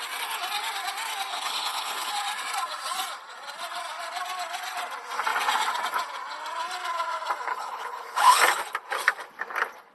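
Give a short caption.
Redcat Gen8 1/10-scale RC rock crawler's electric motor and geared drivetrain whining in stop-start bursts, the pitch rising and falling with the throttle as it crawls over rock, with a few knocks in between.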